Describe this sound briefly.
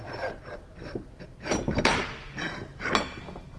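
Steel outboard bearing being slid along a 1-inch 4140 steel sway-bar shaft: metal scraping, with several sharp clinks and clanks.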